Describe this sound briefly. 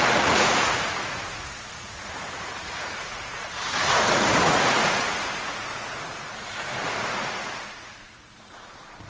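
Ocean surf washing in.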